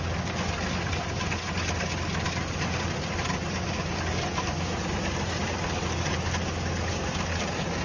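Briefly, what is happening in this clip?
Kubota DC105X combine harvester running steadily: a loud, unchanging deep diesel drone under a wash of mechanical noise from the working machine.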